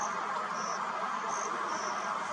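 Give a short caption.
Insects chirping in the grass.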